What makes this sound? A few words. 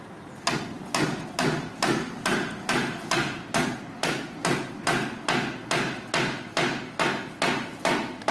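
hammer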